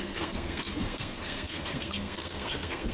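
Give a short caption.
Several people eating by hand: soft, irregular chewing and lip-smacking clicks, with fingers working rice on plates, over a faint steady low hum.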